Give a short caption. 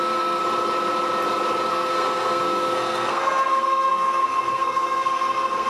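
Milling machine spindle turning a twist drill, a steady machine whine with a few fixed tones.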